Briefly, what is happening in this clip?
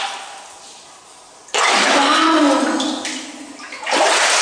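Shallow water splashing and sloshing as hands reach in to scoop up mussels and feet wade, in irregular bursts.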